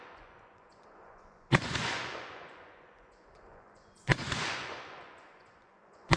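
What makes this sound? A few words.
gunshot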